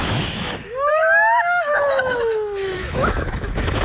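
A rider's long scream on a slingshot ride, climbing in pitch and then sliding down over about two seconds, over wind rushing across the microphone as the capsule flies through the air.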